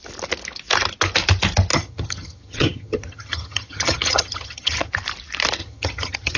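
Glossy slime being squeezed and stretched by hand, making irregular sticky clicks and crackling pops. There is a quick run of pops about a second in and one sharp pop near the middle.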